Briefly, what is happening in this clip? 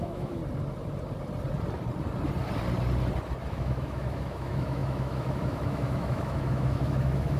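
Engine and road noise of a moving motor vehicle.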